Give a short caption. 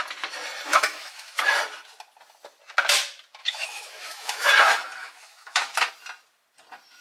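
Metal clinks, taps and scrapes from taking apart a pressed-steel Tonka toy truck by hand: a steel pin punch and axle working against a wheel, and the metal grille being pried off the cab.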